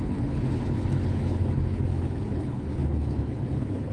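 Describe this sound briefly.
Car interior noise while driving on a wet road: a steady low rumble of engine and tyres.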